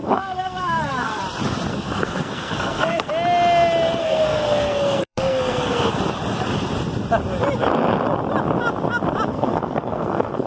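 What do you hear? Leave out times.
Wicker basket toboggan sliding fast down an asphalt street: a steady rushing of its wooden runners on the road mixed with wind on the microphone.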